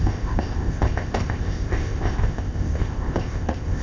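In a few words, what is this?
freight train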